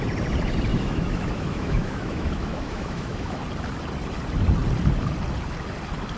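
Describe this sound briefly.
Rain-and-waterfall nature ambience: a steady rush of falling water with birds chirping now and then.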